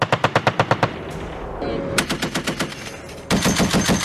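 Machine gun firing three short bursts of automatic fire, about nine or ten rounds a second. The bursts come at the start, about two seconds in and near the end, and each is followed by a rolling echo.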